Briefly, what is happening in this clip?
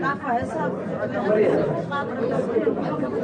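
Several people talking over one another in a steady, indistinct chatter, with no single clear voice.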